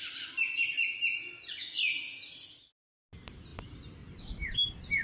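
Small birds chirping and twittering in quick repeated notes, cut off suddenly about two and a half seconds in. After a short silence come two sharp clicks like mouse clicks and more chirping, and a bell-like chime starts right at the end.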